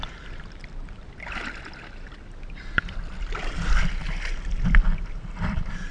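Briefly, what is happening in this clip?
Water splashing and sloshing against a GoPro camera as it dips in and out of the surface while a snorkeller swims.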